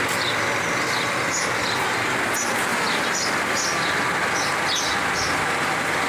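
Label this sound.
birds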